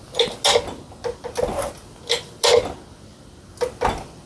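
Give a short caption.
Hydraulic bottle jack being pumped by its long handle while it presses a harmonic balancer's rubber ring under heavy pressure: irregular metallic clicks and clanks, with a few longer noisy strokes.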